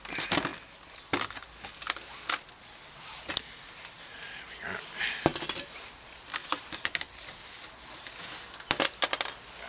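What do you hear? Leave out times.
Irregular knocks and clinks as an old Optimus 415 paraffin blowtorch and its small metal parts are handled and set down on a metal sheet on a workbench, with a cloth rustling around it.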